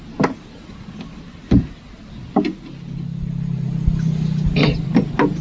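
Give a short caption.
Sharp knocks of gear against a small wooden sampan.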